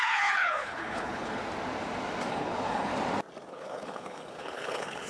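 A person's drawn-out call falling in pitch, then city street noise with traffic that cuts off abruptly about three seconds in, leaving a fainter hiss.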